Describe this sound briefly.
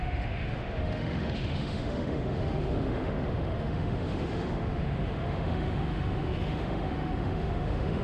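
Go-kart engine running at speed, heard from on board the kart, with the level dipping briefly a few times.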